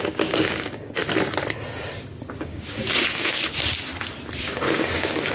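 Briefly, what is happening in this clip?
Plastic commissary food packets crinkling and rustling as they are handled and stacked on a shelf.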